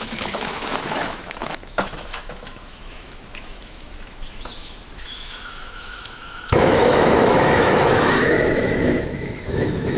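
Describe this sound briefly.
Lump charcoal clattering as it is poured from a paper sack into a steel grill bowl.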